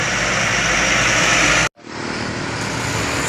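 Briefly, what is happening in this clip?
Sugarcane trucks and other traffic driving past, with steady engine drone and tyre noise on the road.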